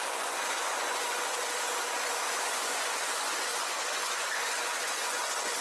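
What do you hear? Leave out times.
Union Pacific freight train's cars rolling past at speed, a steady, dense clatter of wheels on rail with a faint steady tone under it.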